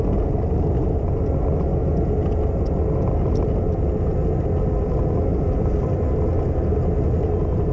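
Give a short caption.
Steady wind rush and low rumble while riding along a path.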